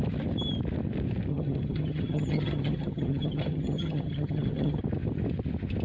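Wind buffeting the microphone outdoors: a dense, fluttering low rumble. A few short high chirps of small birds sound over it.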